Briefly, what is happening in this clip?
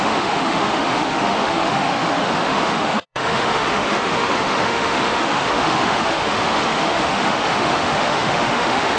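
Rushing water of a rocky river running through rapids over boulders, a steady loud rush.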